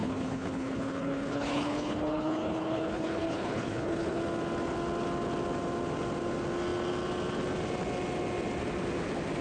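Motorcycle engine running at freeway speed, its pitch climbing slowly and evenly as the bike gathers speed, over a steady rush of wind and road noise.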